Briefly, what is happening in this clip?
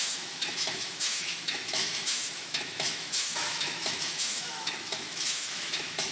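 Aluminium foil food-container making machine running.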